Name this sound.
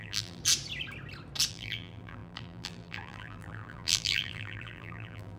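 budgie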